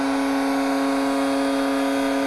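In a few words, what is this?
electric motor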